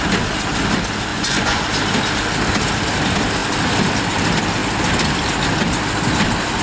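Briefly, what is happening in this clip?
Engine-driven inline small square baler and hay accumulator working in a field: a steady engine note with the baler's mechanical clatter.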